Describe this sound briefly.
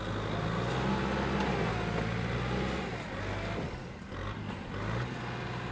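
Kubota M6040SU tractor's four-cylinder diesel engine working under load, hauling a loaded trailer through deep mud.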